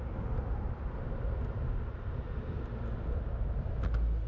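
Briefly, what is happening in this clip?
Steady loud rumble of city traffic and wind on the microphone during a bicycle ride.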